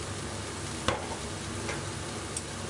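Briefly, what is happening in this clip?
Food sizzling in a hot frying pan while it is stirred, with a few sharp clicks of a utensil against the pan.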